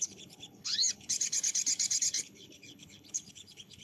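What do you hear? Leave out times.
Male olive-backed sunbird (sogon) singing.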